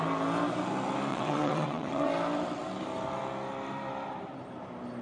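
Seibu 30000 series electric train pulling away, its inverter and traction motors whining in several shifting tones as it accelerates. The sound fades over the last second or two as the train draws off.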